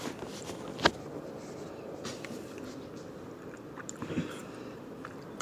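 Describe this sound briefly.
Close-miked eating: chewing and mouth noises, with a few sharp clicks of a metal fork against the plate as she cuts into a country fried steak.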